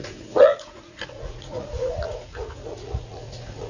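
A pig grunting: one loud, short grunt about half a second in, then fainter grunts.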